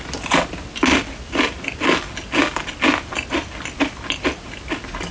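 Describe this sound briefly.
Close-up chewing of crunchy Denroku coated bean snacks: sharp bites and crunches at irregular intervals.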